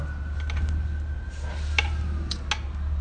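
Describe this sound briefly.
A metal string-action gauge handled against the strings over an electric guitar's fretboard to measure action at the 12th fret.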